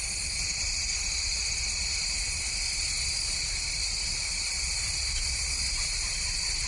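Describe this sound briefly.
Steady insect chorus, a continuous shrill trilling at several pitches that never lets up, over a low rumble.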